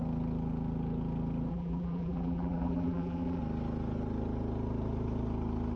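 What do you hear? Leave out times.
Petrol engine of a Biltema CST 7113 tracked snow blower, just started and running steadily.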